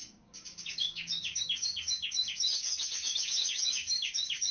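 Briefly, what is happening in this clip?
Small caged songbirds chirping in long, fast runs of repeated high notes, several phrases in a row.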